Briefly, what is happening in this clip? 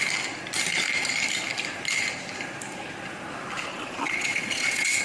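Long metal spoon stirring iced milk coffee in a glass, with several short bouts of clinking as the spoon and ice cubes knock against the glass.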